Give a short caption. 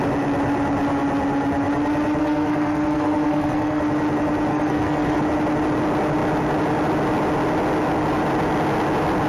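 Twin electric motors and propellers of a 1/12-scale Parkzone Mosquito RC plane, heard from its onboard cockpit camera as a steady whine over airflow noise.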